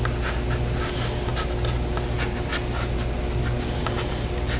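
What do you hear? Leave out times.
Razor blade scratching and dragging across paint on illustration board, heard as scattered short scratches, over a steady low hum.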